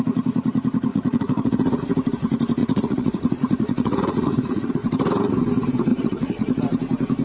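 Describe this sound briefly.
Carbureted Kawasaki Ninja 250 parallel-twin idling through a short aftermarket GP-style slip-on exhaust with the dB killer still fitted: a steady, fast, even exhaust pulse.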